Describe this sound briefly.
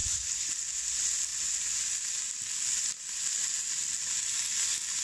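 Olive-oil-marinated roast beef searing on a hot charcoal grill grate: a steady sizzle that starts suddenly as the meat goes down.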